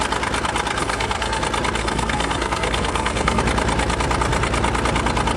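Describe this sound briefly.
International Harvester TD-20 crawler dozer's diesel engine running steadily on a test run after a clutch replacement.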